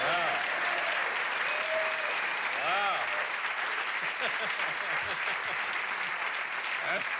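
A studio audience applauding steadily, with a few voices rising and falling above the clapping.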